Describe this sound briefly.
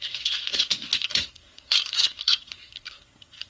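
Plastic toy vehicles being handled: clicking and rattling plastic as they are turned in the hands and set down on a wooden floor. The sound comes in several short bursts with quiet gaps between them.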